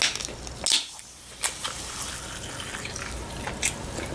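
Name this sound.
pouring water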